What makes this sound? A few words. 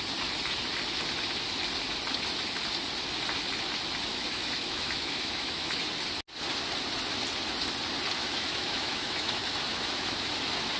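rain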